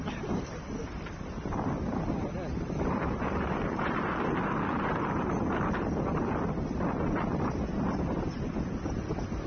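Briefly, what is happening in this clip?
Steady road and engine noise from riding in a moving car, with wind buffeting the microphone and indistinct voices mixed in.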